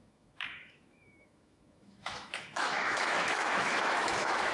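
Two sharp clicks of snooker balls in a quiet arena: the cue striking the cue ball, then a ball-on-ball click about a second later. Audience applause starts about two and a half seconds in and fades near the end.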